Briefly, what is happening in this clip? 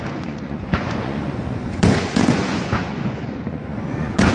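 Aerial firework shells bursting overhead.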